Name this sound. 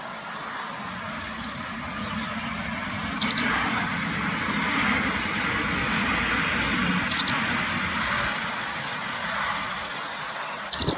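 bird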